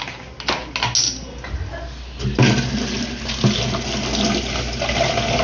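A few scattered knocks and clicks, then, a little under halfway through, a kitchen tap comes on. Water runs steadily from it into a plastic bottle and splashes into a stainless steel sink.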